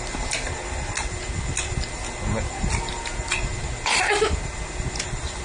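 Sounds of people eating sliced mango: sparse small mouth and handling clicks over a low steady rumble, with one short loud noisy burst about four seconds in.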